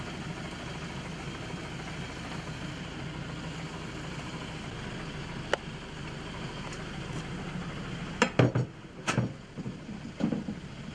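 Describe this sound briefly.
An armoured police vehicle's engine idling steadily.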